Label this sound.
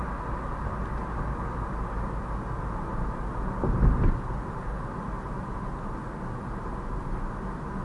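car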